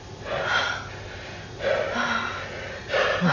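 A woman panting: three faint breathy gasps about a second apart, the later ones with a little voice in them.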